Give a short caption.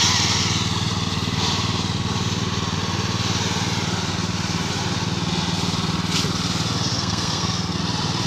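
Engine-driven portable rice thresher running steadily, with bursts of rustling and crunching as bundles of rice stalks are fed into its threshing drum.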